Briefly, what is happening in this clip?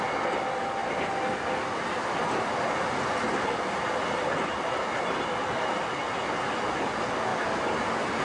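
Running noise inside the carriage of an electric train moving at speed: the steady rumble and hiss of wheels on the rails.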